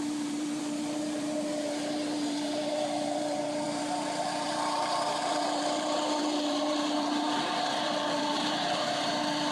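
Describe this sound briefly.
Eliet BL450 walk-behind leaf blower running steadily, its engine and fan giving a loud, constant drone with a steady tone over a rush of air.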